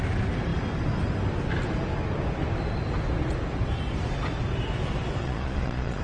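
Airport terminal concourse ambience: a steady low rumble with no single clear event.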